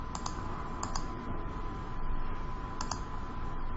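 Computer mouse clicks: three quick double-clicks spread over the few seconds, selecting a file in an open-file dialog.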